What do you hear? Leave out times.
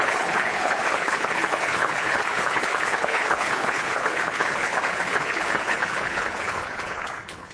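Theatre audience applauding steadily.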